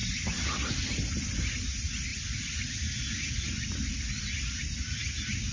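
A steady hiss of background noise, with no distinct calls or knocks standing out.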